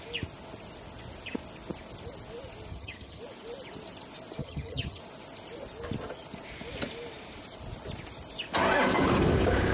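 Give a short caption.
A steady high insect trill over quiet open country.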